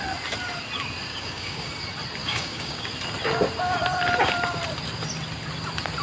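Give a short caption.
Chickens clucking faintly.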